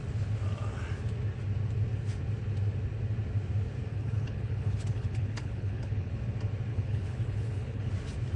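Steady low rumble of a car's engine and road noise heard from inside the cabin, with one sharp click near the start.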